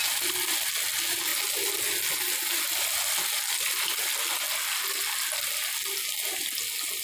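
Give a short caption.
Clumps of cabbage batter deep-frying in hot oil in a pan.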